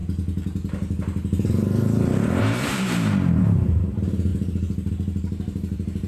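A vehicle engine running close by with a steady, fast pulsing beat. It grows louder and brighter for a couple of seconds in the middle, then stops abruptly near the end.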